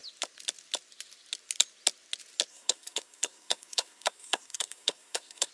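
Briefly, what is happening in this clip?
Hatchet chopping thin stems and brush.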